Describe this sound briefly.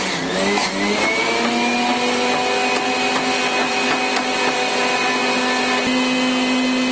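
GourmetMaxx electric juicer motor running with a steady hum, its pitch dipping and recovering several times as pineapple and ginger pieces are fed through and load it down, with a few knocks from the pieces.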